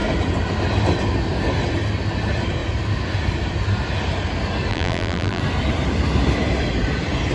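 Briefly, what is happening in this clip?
Florida East Coast freight train's cars rolling past close by.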